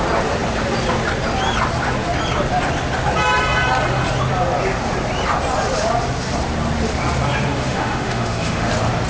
El Dorado, Panamá, Panama - Ambiente mercado chino, domingos
Todos los domingos se crea un mini mercado Chino donde casi todos los Chinos se suplen de alimentos frescos, gallinas vivas, patos vivos, legumbres etc...
19 March 2016, 06:35